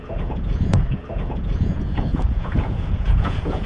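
Wind buffeting the microphone: a low, gusting rumble, with a sharp click about a second in.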